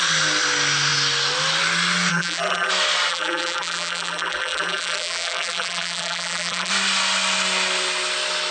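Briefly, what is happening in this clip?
Handheld angle grinder fitted with a sanding disc, running continuously as it sands the curved wooden frame of a moon door. Its motor whine dips and recovers in pitch as it is pressed into the wood.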